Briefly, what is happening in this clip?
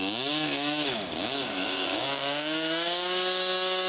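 Model aircraft engine on a large radio-controlled plane, just started, running at a fast idle.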